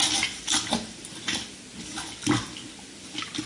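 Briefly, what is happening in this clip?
Gunge-covered sneakers squelching as they are pressed and worked in thick slime: irregular wet squishes and sticky clicks.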